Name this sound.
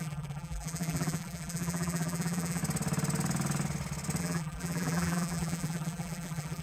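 motorcycle engine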